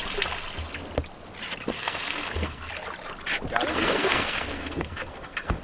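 Water splashing and sloshing against the side of a fishing boat as a hooked fish is worked up to the rail, with a few sharp knocks.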